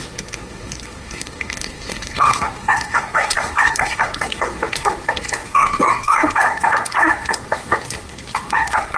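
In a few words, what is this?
puppy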